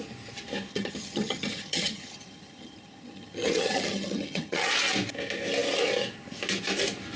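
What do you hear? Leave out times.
A pen scratching lines across a round wooden board and a tape measure being handled and laid on it, in uneven bursts of rubbing and scraping with a few sharp clicks.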